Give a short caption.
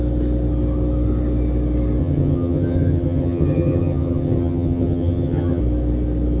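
A steady hum of two constant tones over a low rumble, even throughout.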